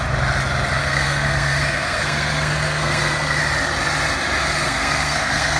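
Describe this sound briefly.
Pulling tractor's diesel engine running flat out under load as it drags a weight-transfer sled.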